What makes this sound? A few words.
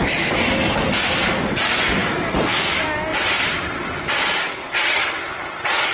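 steam locomotive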